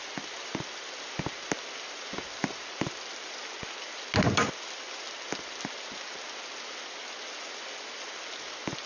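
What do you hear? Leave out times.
Rain pattering: a steady hiss with scattered small drop ticks.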